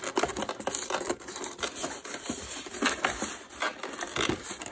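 Fingers picking, scratching and tapping at a small cardboard figure box while opening it: a run of small irregular clicks and scrapes of fingernails and card.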